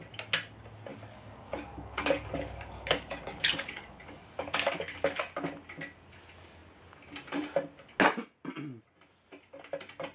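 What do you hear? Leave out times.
Irregular metallic clinks, taps and knocks of drill press parts being handled and fitted together: the table bracket worked onto the steel column and its crank handle turned.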